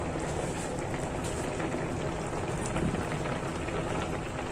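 Chicken stew simmering in an uncovered frying pan: a soft, steady bubbling with fine crackles.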